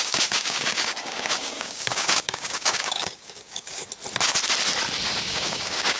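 Loud, dense crackling and rustling right at the microphone, handling noise, dropping away briefly a little past halfway.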